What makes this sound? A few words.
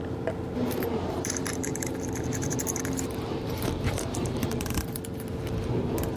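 ratchet wrench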